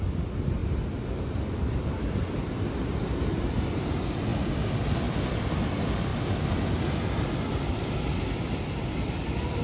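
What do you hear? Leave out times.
Rushing whitewater far down in a deep, narrow rock canyon: a loud, steady rush of noise with no let-up.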